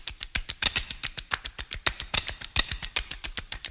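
A fast, irregular stream of sharp taps or slaps, roughly ten or more a second.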